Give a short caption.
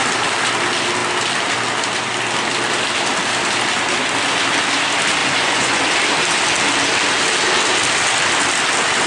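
Lionel O27 model trains running on three-rail tubular track: a steady rushing clatter of metal wheels on the rails, with a faint low steady hum underneath.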